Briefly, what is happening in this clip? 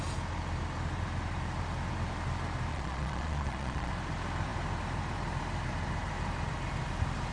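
Large farm tractor's diesel engine running steadily as it slowly tows a small wooden cabin on wheels.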